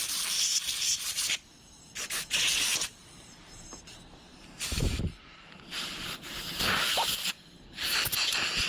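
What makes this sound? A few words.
air blow gun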